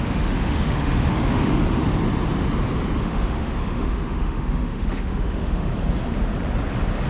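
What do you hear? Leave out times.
Sea surf breaking and washing up over a pebbly beach.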